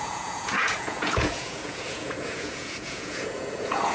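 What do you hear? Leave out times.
Ironing and handling cotton fabric on a pressing board: a clothes iron glides over the cloth and is set down.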